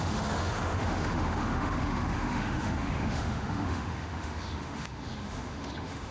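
A car passing by on the street: tyre and engine noise swelling to a peak about two seconds in, dropping in pitch as it goes past, then fading. Footsteps click faintly underneath.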